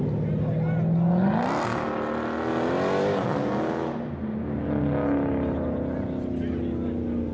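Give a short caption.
V8 muscle cars, including a Dodge Charger and a Ford Mustang, accelerating hard away one after another, engines revving up in several separate bursts.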